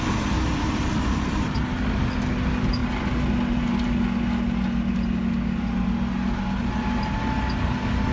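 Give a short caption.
KhTZ T-150 tractor's V8 diesel engine running steadily under way, heard from inside the cab as a constant drone.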